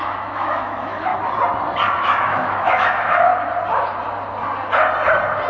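A dog barking several times, starting about two seconds in.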